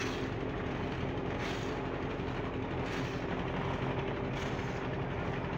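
Steel shovel digging into a pile of crushed-stone gravel, a scraping, rattling scoop about every one and a half seconds, four times, over a steady machine hum.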